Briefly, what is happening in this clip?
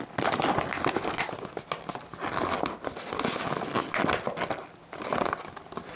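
The plastic wrapping and small cardboard box of a mini building-block kit being crinkled and torn open by hand, with irregular crackles and sharp clicks.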